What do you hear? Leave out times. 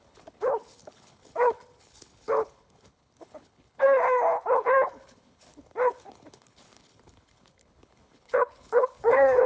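Beagle hounds giving tongue as they run a rabbit's scent line.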